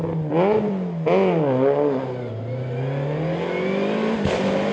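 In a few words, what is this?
race car engine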